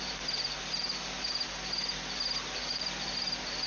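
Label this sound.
insect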